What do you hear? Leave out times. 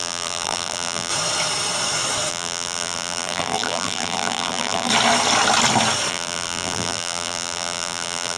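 Water running steadily into a basin.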